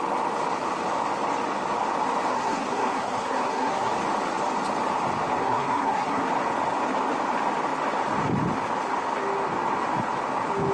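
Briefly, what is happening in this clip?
Distant Embraer E175 regional jet on approach, its turbofan engines giving a steady drone with a faint held whine.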